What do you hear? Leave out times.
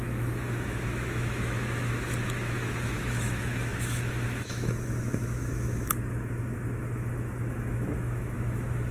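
Steady low hum with an even hiss, like machine noise running in a room, with a few faint clicks.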